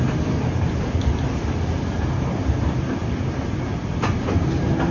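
Classic electric streetcar rolling along its track under power: a steady low rumble of wheels and running gear, with a sharp click about four seconds in.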